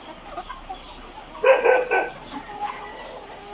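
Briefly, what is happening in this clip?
A large flock of ready-to-lay pullets calling in a poultry house, a steady bed of small clucks.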